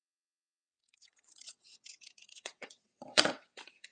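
Scissors snipping through paper and the paper rustling in the hands, starting about a second in, with one louder sharp snap or click about three and a half seconds in.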